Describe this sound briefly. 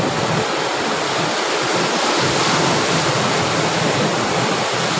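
Sea surf washing over a rocky shore: a steady rush of breaking waves.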